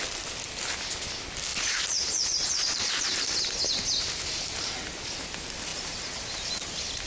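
Footsteps rustling through fallen leaf litter on a forest floor. About one and a half seconds in, a bird gives a quick run of high, falling notes lasting about two seconds.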